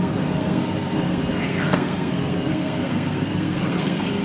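Plastic pelletizing extruder line running: a steady machine hum with a constant high tone over it, and a single sharp click about two seconds in.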